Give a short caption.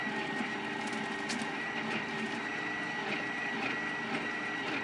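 Nokka wood chipper with newly fitted power feed rollers running steadily, with a constant thin high whine over the machine's hum. Its note changes briefly a few times, with an odd short knock.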